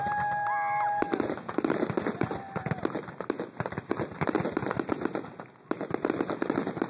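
Aerial fireworks bursting: a dense, irregular crackle of many sharp pops and bangs from crackling shells, easing briefly about five and a half seconds in. Near the start, a steady high tone is held for about a second over the crackle.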